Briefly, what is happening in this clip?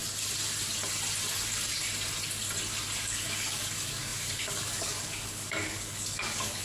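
String beans and chicken sizzling in a wok as a wooden spatula stirs and turns them, with sharp knocks of the spatula against the pan.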